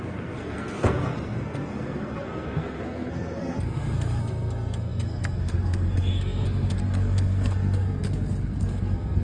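Roadside traffic noise. From about three and a half seconds in, a steady low engine hum joins it, and a steel ice pick chips into a block of ice with a run of short, sharp clicks.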